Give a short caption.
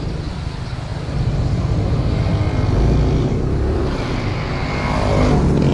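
Motorcycle engine running at road speed, with wind buffeting the microphone.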